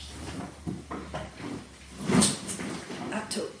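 Pouches and small items rustling and knocking as they are handled and set down on a table, with a louder bump about two and a half seconds in and a sharp click near the end.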